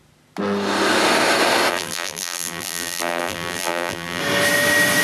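Sebo Airbelt C3 cylinder vacuum cleaner switched on about half a second in, then running with a loud rush of air through the open hose handle while its suction is tested. The air noise dips and flutters several times, and near the end a faint whine rises slightly.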